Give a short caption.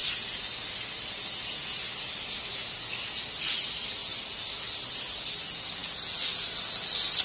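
Whole tilapia sizzling in hot oil in a stainless steel frying pan.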